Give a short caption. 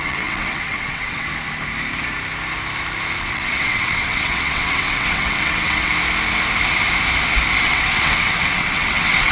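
Small motorcycle engine running while riding, its pitch rising and falling with the throttle, with wind on the microphone.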